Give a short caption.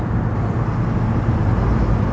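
Low, steady hum of a motor vehicle engine running.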